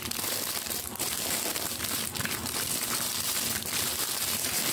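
Thin clear plastic packaging crinkling and crackling as hands handle and unwrap a plastic soap holder, a continuous run of irregular sharp crackles.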